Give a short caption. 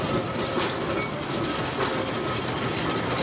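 Electric interurban railcar of the Hershey Electric Railway running along the track: a steady rumble of wheels on rail with occasional clicks.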